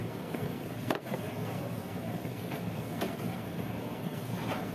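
Commercial kitchen extractor hood fan running steadily, with one sharp knock about a second in.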